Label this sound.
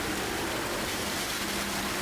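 rain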